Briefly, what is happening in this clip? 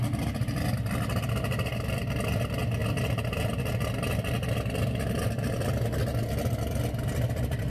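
Fox-body Ford Mustang drag car idling loudly for most of the time.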